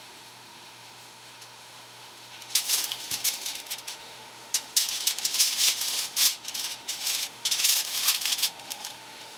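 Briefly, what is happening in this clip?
Kitchen handling noise while fish is plated and fillets are laid out on foil-lined trays.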